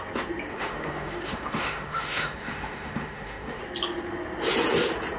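Close, wet eating sounds: fingers picking through a dressed noodle and shrimp salad on a plate, with soft moist clicks and lip smacks of chewing. A louder wet smack comes about four and a half seconds in.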